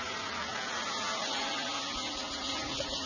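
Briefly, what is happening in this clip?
Upright vacuum cleaner running on carpet, a steady hum whose note shifts a little as it is pushed about.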